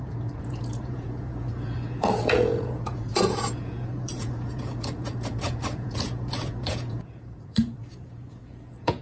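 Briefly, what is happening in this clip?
Spoon knocking and scraping in a small metal mesh strainer over a plastic blender jar: a few sharp knocks.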